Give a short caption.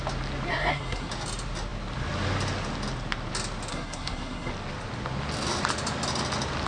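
Tow vehicle's engine running with a steady low hum while it moves the travel trailer, with scattered clicks and knocks throughout.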